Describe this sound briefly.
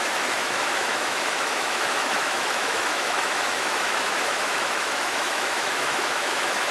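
Shallow rocky stream rushing and splashing over small cascades between boulders: a steady, even rush of water.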